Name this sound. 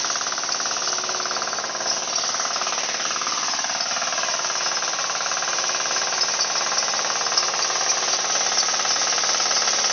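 hand tractor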